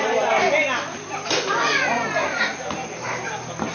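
Several young girls' voices calling out and chattering over one another, team chatter from the players at a youth softball game. A single sharp knock sounds about one and a half seconds in.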